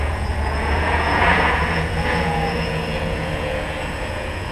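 Wind buffeting the microphone with a low rumble, under the hum of a small tricopter's electric motors flying some way off; the motor hum comes up about one and a half seconds in and fades again near the end.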